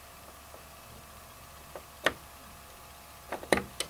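A few light clicks and taps as an Intel Core i7-3770K processor is set into the motherboard's CPU socket: one sharper click about two seconds in and a quick cluster of three near the end, over a faint steady hum.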